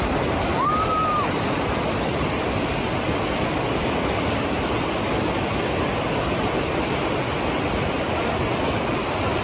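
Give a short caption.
Whitewater rapids of a canoe slalom channel rushing in a steady, dense roar.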